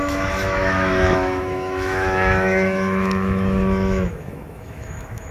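Radio-controlled model airplane's engine and propeller running at a steady pitch, shifting pitch a little midway, then cutting off abruptly about three and a half seconds in.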